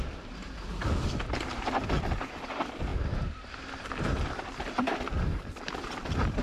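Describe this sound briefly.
Wind buffeting an action camera's microphone as a mountain bike rides down a dirt bikepark trail, with tyre noise and low thumps over bumps.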